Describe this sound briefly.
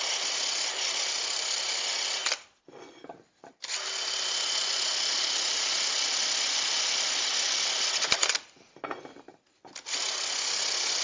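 Cordless drill spinning a wire wheel brush against the face of a van's rear wheel hub, cleaning it before a new brake disc is fitted.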